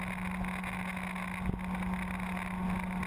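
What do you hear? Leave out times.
Small two-stroke engine of a Baby ROK go-kart, heard from the kart's own on-board camera, running hard at a steady high pitch.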